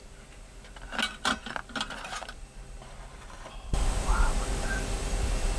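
Metal tongs and a knife clicking and scraping against plates and a frying pan while food is plated: a few short clinks. About four seconds in, a steady hiss comes up suddenly.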